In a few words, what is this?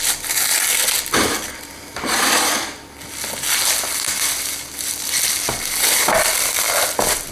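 cling film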